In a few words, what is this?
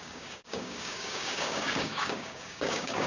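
chair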